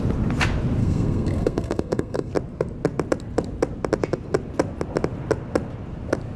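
A quick, irregular run of sharp taps or clicks, about four a second, starting about one and a half seconds in, after a low steady rumble.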